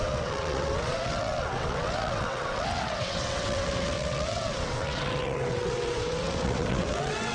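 Five-inch FPV racing quadcopter's brushless motors (DRP New Yorker) and Gemfan Hulkie props whining, the pitch rising and falling as the throttle changes through the flight, over wind rushing on the onboard camera's microphone.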